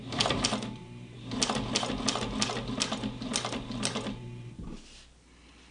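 Juki LU-1541 industrial walking-foot sewing machine stitching slowly through leather. Its needle strokes tick unevenly over a steady motor hum, and it stops about four and a half seconds in.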